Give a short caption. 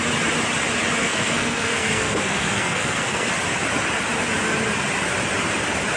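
Aharbal waterfall pouring through a rocky gorge into its plunge pool, making a steady, loud rush of water.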